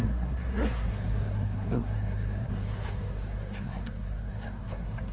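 Boat motor running steadily with a low hum, slowly getting quieter.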